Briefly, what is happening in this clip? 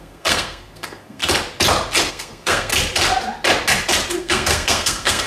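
Performers' rhythmic hand percussion.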